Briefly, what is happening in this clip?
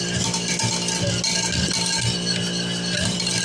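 Wire whisk beating cream by hand in a ceramic bowl: rapid strokes, the wires scraping and clinking against the bowl's sides as the cream is whipped until it thickens.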